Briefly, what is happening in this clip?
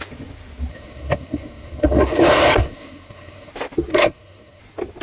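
Scattered metallic clicks, taps and rattles of a wrench and clamp fittings being handled as a drill press table's column clamp is adjusted and tightened.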